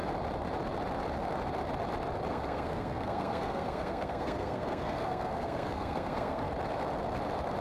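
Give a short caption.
KTM 950 SMR motorcycle cruising at steady road speed: a constant rush of wind on the camera's microphone over the drone of its V-twin engine, with no change in pace.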